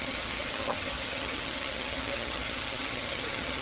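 Steady room hiss with one brief blip about a second in.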